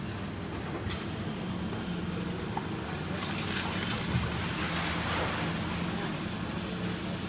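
High-reach demolition excavator's diesel engine running steadily, with scattered crackles of breaking material and a sharp knock about four seconds in.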